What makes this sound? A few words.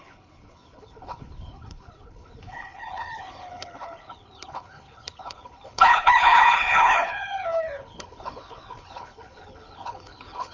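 rooster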